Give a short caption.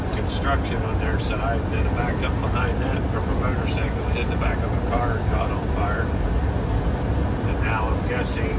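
Steady low rumble of engine and road noise inside a vehicle's cab driving at highway speed.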